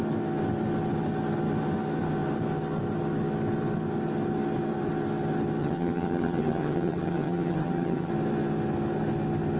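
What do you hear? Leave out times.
Outboard motor of a fishing boat running at a steady cruising speed, one unchanging engine tone, with the rush of wind and water as the boat planes across the lake.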